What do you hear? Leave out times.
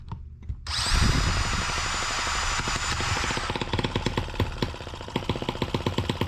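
A cordless drill driver spins over a brass M17B single-cylinder model engine fitted with an oversized Traxxas nitro carburetor. The engine catches and runs on its own with a rapid, even string of firing beats. It is running a little rough, and needs its low-speed mixture tuned to smooth it out.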